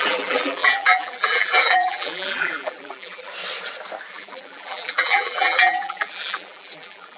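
A metal spoon or ladle stirring and scraping in a cooking pot, with clinks and scrapes. These come in a busy stretch near the start and again a little past the middle.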